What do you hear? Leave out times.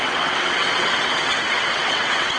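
Glass bottle washing line running: a steady mechanical din from the washer and its bottle conveyors, with a constant high squeal running through it.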